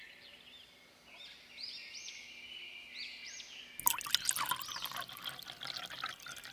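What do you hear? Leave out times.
Small birds chirping with quick repeated trills.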